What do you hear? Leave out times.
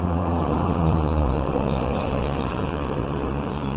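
Steady outdoor background with faint bird chirps.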